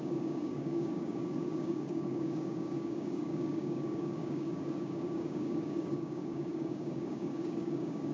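Steady cabin noise of a jet airliner in flight, heard from inside the passenger cabin: an even, low rumble of engines and airflow, with a faint steady tone above it.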